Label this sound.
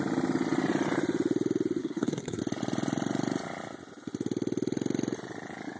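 ATV engine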